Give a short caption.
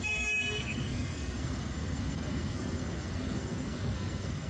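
Vehicle horns tooting in six short blasts.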